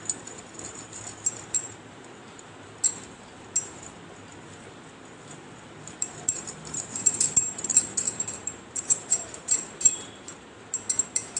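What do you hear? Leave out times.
Bangles on the wrist clinking against each other as hands roll dough between the palms. The clinking comes in quick, irregular runs.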